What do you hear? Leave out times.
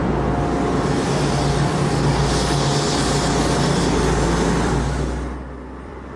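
A tour coach passing close by, its engine and tyres loud as it goes past.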